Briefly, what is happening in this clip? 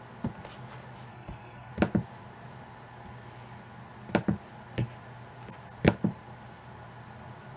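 Computer mouse clicks.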